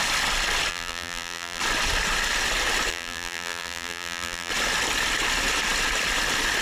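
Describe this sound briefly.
Water rushing steadily down the chute at the top of a steep speed water slide, a constant even hiss of flowing water.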